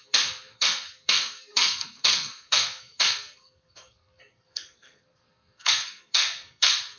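A run of sharp, evenly spaced knocks, about two a second. They stop for a couple of seconds after the first half, then start again near the end.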